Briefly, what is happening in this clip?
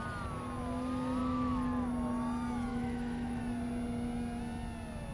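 5-inch FPV quadcopter's brushless motors and propellers whining in flight under the load of a 12000 mAh battery, several pitches gliding up and down as the throttle changes.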